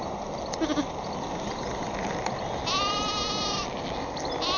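A lamb bleating: one high, quavering bleat about two and a half seconds in, lasting about a second, and a second, shorter bleat starting near the end.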